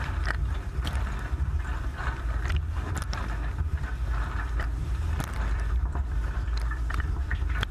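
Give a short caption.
Dishwasher running mid-cycle, heard from inside the wash tub: water jets spraying against the racks over the pump's steady rumble.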